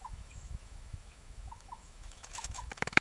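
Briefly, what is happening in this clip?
A chicken clucking softly.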